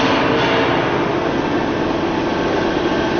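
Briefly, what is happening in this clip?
Rotary terrazzo tile press machine running.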